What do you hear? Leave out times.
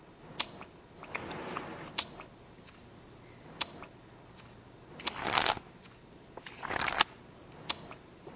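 Paper being crumpled and torn close up, in repeated short, loud rustling bursts.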